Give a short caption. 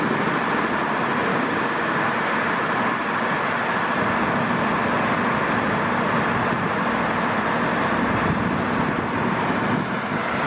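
Steady, loud running noise of a rail-laying machine's engines mixed with road traffic.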